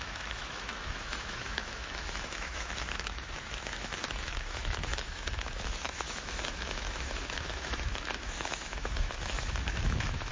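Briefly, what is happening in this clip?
Rain falling on an umbrella overhead: a steady patter of many small drop ticks.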